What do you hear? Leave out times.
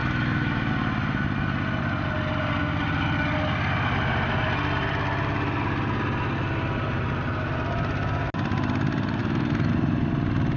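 Single-cylinder diesel engine of a two-wheel walking tractor running steadily under load as it pulls a loaded trailer through mud.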